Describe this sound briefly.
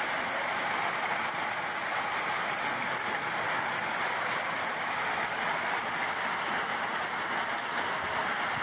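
Steady, dense hiss of a heavy hailstorm over a hail-covered street.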